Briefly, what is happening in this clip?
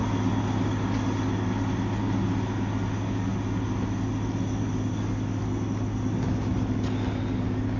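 Tractor engine running steadily, heard from inside the cab. A tractor-pulled forage harvester chopping corn runs nearby and fades gradually as it moves away.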